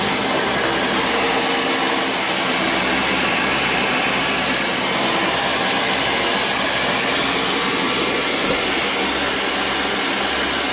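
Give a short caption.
Ninja countertop blender running steadily at full speed, blending a thick protein shake.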